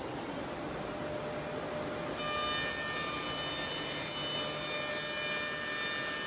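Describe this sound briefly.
CNC door stile shaping and drilling machine running over steady workshop machinery noise.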